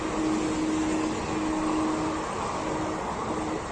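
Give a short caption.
Indian Railways Kaviguru Express passing at speed.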